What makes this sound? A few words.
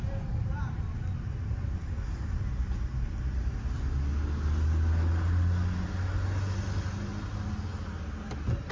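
car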